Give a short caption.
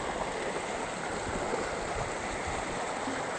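Shallow river water running over rock ledges and through small riffles: a steady, continuous rush.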